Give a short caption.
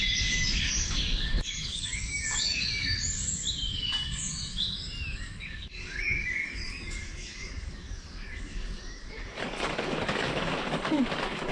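Many songbirds chirping and singing at once in an outdoor chorus.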